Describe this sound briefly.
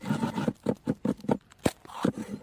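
Cleaver chopping raw meat into mince on a wooden board, in rapid runs of blows with short pauses between.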